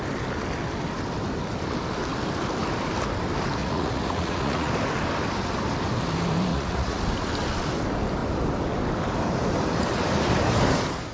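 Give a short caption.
Sea surf breaking and washing over shoreline rocks in a steady rush of water.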